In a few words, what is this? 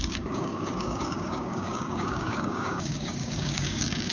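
paper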